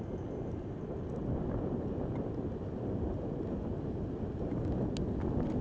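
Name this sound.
noise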